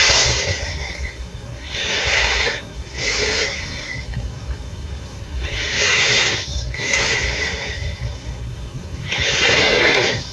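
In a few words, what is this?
breathing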